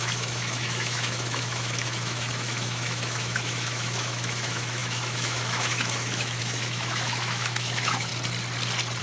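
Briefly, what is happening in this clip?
Garden hose stream pouring and splashing into a plastic wading pool of water.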